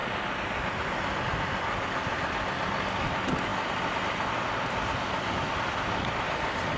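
Steady street traffic noise of vehicles running and passing on a city road, with a faint low steady hum under it.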